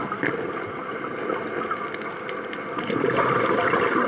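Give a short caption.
Scuba diver's breathing heard underwater through the camera housing: four hissing regulator inhalations with bubbly gurgling exhalations between them, and two sharp clicks.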